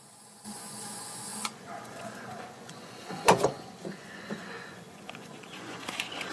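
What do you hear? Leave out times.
Kindling being lit in the firebox of a steam launch boiler.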